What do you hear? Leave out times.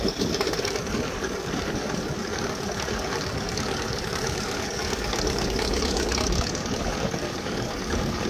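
Old farm tractor engine idling at a steady level.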